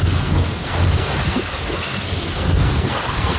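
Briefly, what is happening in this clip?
Wind buffeting the microphone on the open deck of a ferry under way, over the rush of sea water along the hull and a low, steady drone from the ship's engine. The wind comes and goes in uneven gusts.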